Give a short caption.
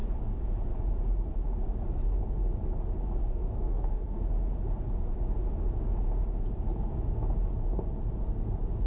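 Car driving along a gravel road, heard from inside the cabin: a steady low rumble of tyres on the gravel and the engine, with a few faint ticks.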